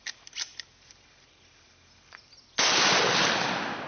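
A few light clicks of magnum shells being loaded into a Derya Lion Trap semi-automatic 12-gauge shotgun, then two loud shots about a second and a half apart, each with a long echoing decay. The loads are 3-inch, 1 3/4-ounce high-brass magnums.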